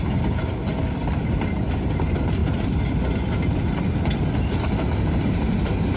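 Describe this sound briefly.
Narrow-gauge wooden freight cars rolling past on the track, a steady rumble with a continual rattle and clicking of wheels and car bodies.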